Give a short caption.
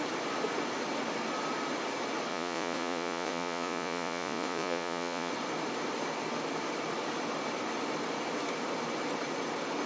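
Steady whooshing background noise like a fan or air-conditioning unit running, with a faint steady tone that comes and goes.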